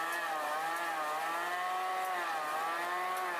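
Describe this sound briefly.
Spray-injection pothole patcher running while its nozzle blows bitumen-coated aggregate into a pothole.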